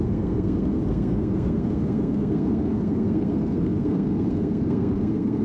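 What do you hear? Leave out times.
Jet airliner on its landing rollout, heard from inside the cabin: a loud, steady rumble of the wheels on the runway and the engines.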